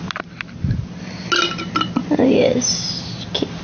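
A sharp click, then glass jars knocking together about one and a half seconds in, with a short ringing clink, among handling noise.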